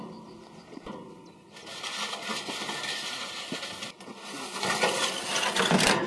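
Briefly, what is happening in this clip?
Outdoor handling noise around a BM-21 Grad rocket launcher: light metallic clinks and knocks as a long metal rod is worked against the launch tubes, over a steady hiss of wind.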